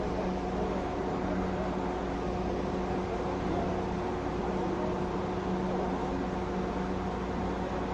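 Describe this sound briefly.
Light rail train running along the track, heard from inside the driver's cab: a steady rolling noise with a constant hum under it.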